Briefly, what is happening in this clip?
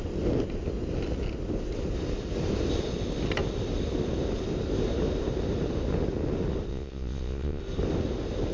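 Steady low roar of wind buffeting a helmet camera's microphone while riding a Yamaha NMAX scooter at road speed.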